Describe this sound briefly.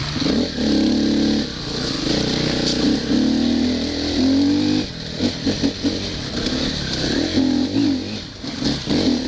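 Dirt bike engine revving up and down in short bursts as it rides a rough, rocky trail, with a steady hiss over it and scattered knocks as the bike jolts over stones.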